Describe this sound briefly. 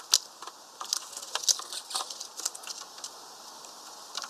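European greenfinches pecking at peanuts through a mesh feeder bag: a steady run of quick, irregular clicks and taps.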